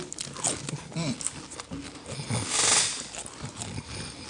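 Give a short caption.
Several people biting into and crunching hard, brittle chips at the same time, irregular overlapping crunches with chewing in between.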